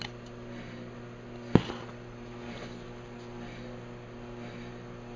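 A steady electrical hum, with one sharp knock about one and a half seconds in and a fainter click earlier on.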